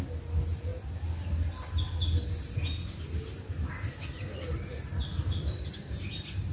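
Small birds chirping off and on, in short high notes, over a steady low rumble.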